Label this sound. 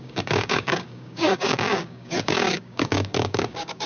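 balloon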